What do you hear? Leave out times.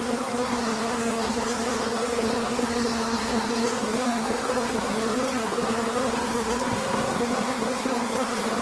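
A honeybee swarm in flight: the steady, dense hum of many bees' wings, a drone that holds an even pitch.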